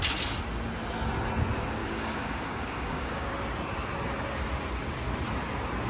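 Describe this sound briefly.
Steady city traffic and station background hum.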